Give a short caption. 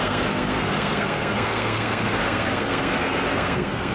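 Steady roadside traffic noise, engines of passing cars, trucks and scooters, with wind rushing on the microphone.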